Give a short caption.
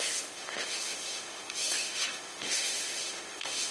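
Metal potato masher pressing and scraping through crumbly cottage cheese in a plastic bowl: soft squishing scrapes with a few light, irregular clicks.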